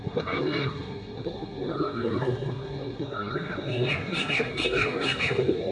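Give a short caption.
Domestic pigeons cooing in a continuous low murmur.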